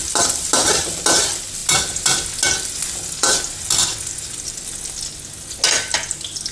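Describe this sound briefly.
Sliced shallots and garlic sizzling in hot oil in a wok, with a metal spatula scraping and knocking against the pan as they are stirred.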